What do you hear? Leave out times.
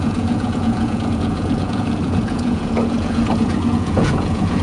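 Outboard motor of an open fishing boat running steadily at low throttle, with a few short sharp knocks now and then.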